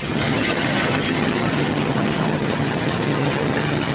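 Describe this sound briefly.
Double-stack intermodal freight cars rolling past, their steel wheels rumbling and clicking steadily on the rails.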